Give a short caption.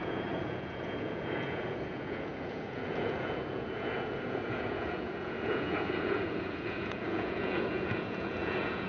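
A steady, loud mechanical drone with a high whine that slowly falls in pitch.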